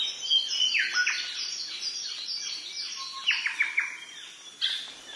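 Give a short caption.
Several birds calling and singing.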